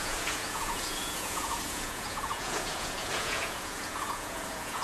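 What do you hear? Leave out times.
A bird calling in short runs of quick repeated notes, again and again, over a faint steady hiss.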